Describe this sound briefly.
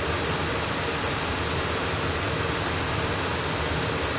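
Steady hiss and low hum of an air traffic control radio feed between transmissions, with no voices.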